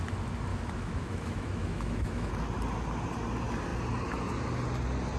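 Roadside street ambience: a steady low rumble of road traffic, with one sharp knock a little after one and a half seconds in.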